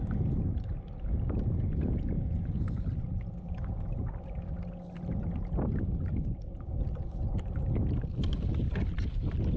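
Kayak out on open water with wind rumbling on the microphone and water lapping at the hull, broken by a few knocks against the boat.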